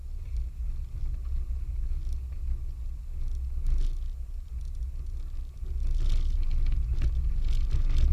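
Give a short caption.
Four-wheel-drive vehicle driving slowly over a rough off-road trail: a steady low rumble of engine and tyres.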